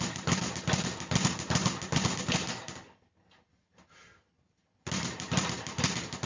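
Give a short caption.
Speed bag being punched in a fast, continuous rhythm, the bag rattling rapidly against its rebound platform.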